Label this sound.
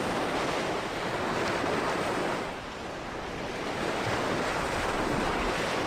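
waves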